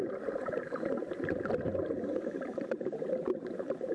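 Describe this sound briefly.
Underwater sound picked up by a camera submerged beside a scuba diver: a steady droning hiss, with several low gurgling surges of bubbles.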